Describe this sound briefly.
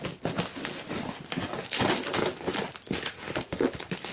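Plastic packing tape on a cardboard shipping box being slit and torn open, with irregular crackling and ripping and the cardboard rubbing and scraping under the hands.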